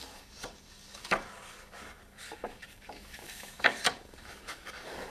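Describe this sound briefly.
A hardcover book being opened and its paper leaves turned by hand.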